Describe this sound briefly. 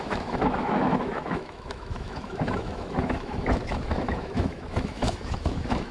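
Mountain bike riding fast down a dirt forest trail: tyres rumbling over dirt and roots and the bike rattling and clattering over bumps, with wind on the microphone.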